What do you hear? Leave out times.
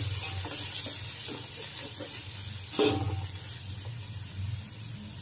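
Sliced onions frying in hot oil in a steel pot, sizzling as they are stirred with a spoon.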